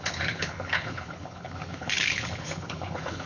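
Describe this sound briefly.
Steel pot of bottle gourd, apple and pear pieces simmering on a gas burner: faint scattered ticks and pops over a low steady hum.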